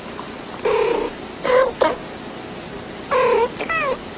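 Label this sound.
cat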